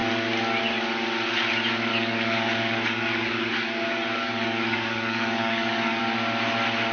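Small engine of a handheld tea harvester running steadily at an even speed.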